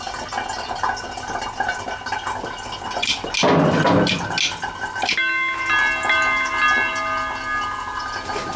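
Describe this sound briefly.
A metal kettle clattering down onto the grate of a gas stove.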